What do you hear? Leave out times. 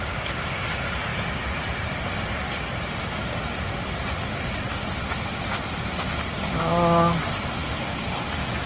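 Steady rush of water running over a dam.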